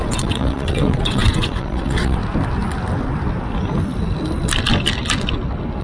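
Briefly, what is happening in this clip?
A moving bicycle: steady rumble of wind and tyres.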